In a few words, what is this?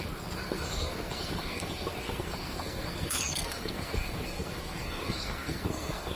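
birds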